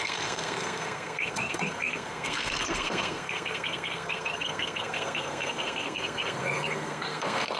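Small stones clattering and clicking in short bursts, loudest about two and a half seconds in and again near the end, as a toy JCB micro excavator's bucket digs into a pile of gravel. Under it runs a long series of quick, high chirps.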